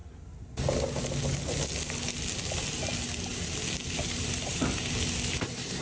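Canned whole-kernel corn frying with chopped onion in a hot nonstick wok, a steady sizzle that comes in suddenly about a second in. A plastic spatula stirs it, adding small scrapes and clicks.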